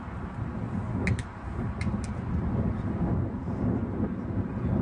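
Wind buffeting the microphone with a steady low rumble. A few short sharp clicks come through, about a second in, twice around two seconds, and again near the end.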